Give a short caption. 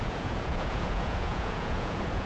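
Steady rushing of a muddy river in flood.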